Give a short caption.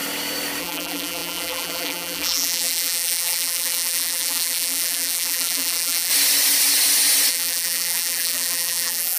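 Angle grinder with a toothed disc cutting into a wooden spindle that a power-tool-driven homemade lathe is turning. Steady motor whine over the hiss of the disc shaving wood, with a few brief dips in loudness.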